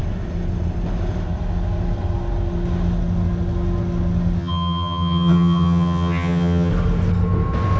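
A low, steady rumble with held, unchanging tones layered over it. Higher tones join about four and a half seconds in, and another near the end.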